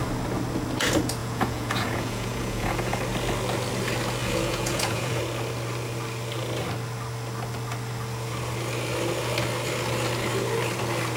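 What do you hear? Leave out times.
Small electric motor of an N-scale model locomotive whirring as it runs slowly along the track, its pitch rising and falling gently.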